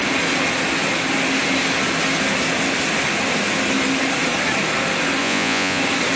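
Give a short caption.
Steady, loud whir and hum of spinning-mill machinery in a ring-frame hall, including ring spinning frames and a spindle-oil changing unit running.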